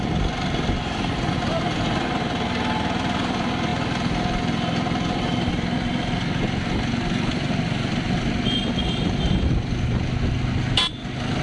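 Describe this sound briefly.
Motorcycle riding through city traffic: the engine runs steadily under road and wind noise, and vehicle horns toot briefly a couple of times.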